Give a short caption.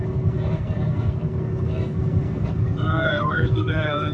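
Inside a semi-truck cab at highway speed: the diesel engine and road noise keep up a steady low drone with a constant hum. Short stretches of a voice come and go a few times.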